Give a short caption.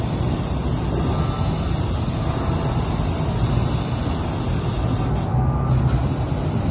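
Paint spray gun hissing steadily over a steady low machinery hum.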